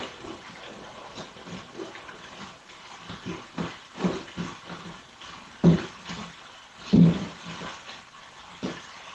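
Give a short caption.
Sheets of corrugated cardboard being handled on a table: scattered light taps, rustles and scrapes.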